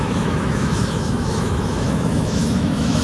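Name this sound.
rocket engine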